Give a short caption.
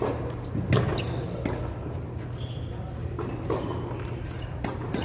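Scattered tennis ball bounces and knocks echoing in a large indoor tennis hall, about half a dozen.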